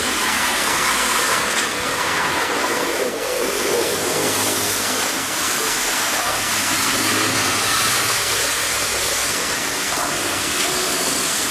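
Steady street traffic noise from cars and motor scooters running on the road.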